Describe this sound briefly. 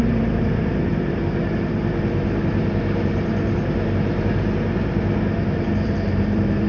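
Scania Omnicity city bus heard from inside its cabin while driving: the engine's tone rises as it pulls, drops at each gear change, and holds steady between, over a constant low road rumble.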